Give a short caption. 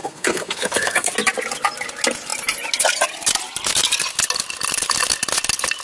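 Trowel stirring cement mortar in a small bucket: irregular wet scrapes and sharp clinks as the blade knocks against the bucket's sides.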